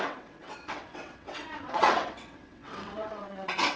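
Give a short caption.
Repeated clattering and clinking of hard objects being handled, in short bursts.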